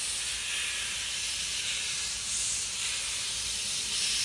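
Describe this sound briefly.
JNR Class C56 steam locomotive No. 160 drawing slowly closer, hissing steam from its open cylinder drain cocks.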